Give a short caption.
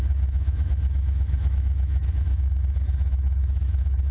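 Approaching diesel freight train led by a GE C40-9W locomotive, heard over a steady low rumble.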